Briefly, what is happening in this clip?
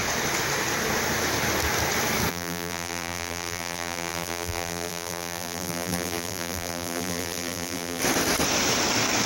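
Model trains running on the layout track: a steady rolling rush, with clicks from the wheels passing over the rail joints.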